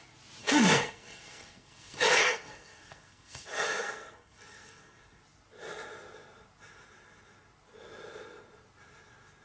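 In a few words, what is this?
breathing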